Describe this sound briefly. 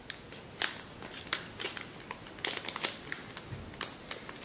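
Sheet of kami origami paper crinkling and crackling as hands fold and shape it, with many irregular sharp clicks as creases are pressed in.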